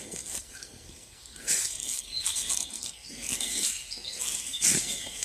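Footsteps rustling and crackling through dry leaf litter and twigs on the forest floor, with faint bird chirps in the background.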